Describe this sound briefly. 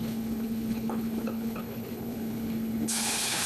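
A wooden spatula stirs a flour roux in a small saucepan, with a few light taps.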